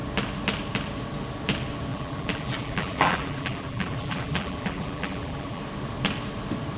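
Chalk writing on a blackboard: a dozen or so short, irregular taps and clicks as the chalk strikes the board, over a faint steady hum in the room.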